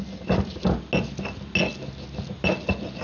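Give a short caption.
Stone pestle (ulekan) knocking and grinding in a stone mortar (cobek), crushing shallots, garlic, chili and salt into a spice paste.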